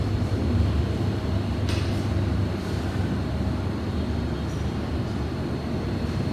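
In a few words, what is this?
background noise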